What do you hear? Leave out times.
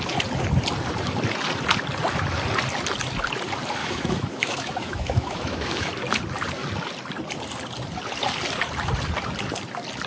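Outdoor shoreline ambience: small waves lapping against rocks.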